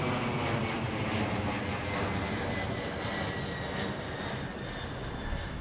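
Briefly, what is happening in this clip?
Airliner engines at takeoff power: a steady rumble with a high whine that slowly drops in pitch.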